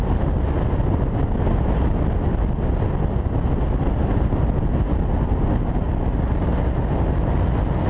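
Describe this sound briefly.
Steady wind and road noise of an open-top convertible cruising at highway speed, a constant low rush of wind on the microphone, tyres and engine with no change in pace.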